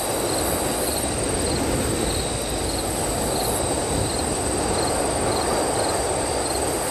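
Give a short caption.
Night insect chorus of crickets in a layered ambient soundscape: a steady high trill with regular short chirps, over a continuous low wash of noise.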